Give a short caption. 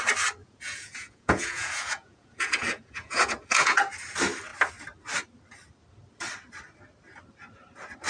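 Plastic cover panels of a Xerox WorkCentre 5855 photocopier being worked by hand, with scattered clicks, knocks and short scraping sounds as a panel is opened and eased loose.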